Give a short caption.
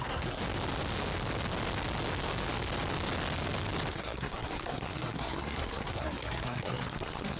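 Harsh noise wall: a loud, dense, unchanging wall of static noise, heaviest in the low end, with no rhythm, pitch or change from moment to moment.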